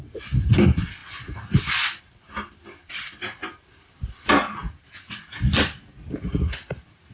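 Irregular knocks and soft thuds as pieces of raw small tuna are moved and set down on a wooden cutting board, with a few short scrapes.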